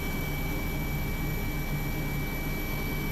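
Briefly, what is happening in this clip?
Helicopter in flight heard from inside the cockpit: a steady engine and rotor drone with a high, constant whine over it.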